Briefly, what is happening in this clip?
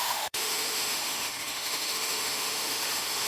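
Corded electric chainsaw running as it cuts into shrub stumps, a steady whine over the chain's hiss.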